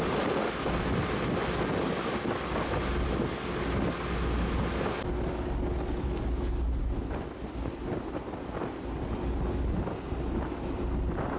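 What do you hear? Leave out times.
Wind buffeting the microphone on a car ferry's open deck, over the ship's low engine rumble.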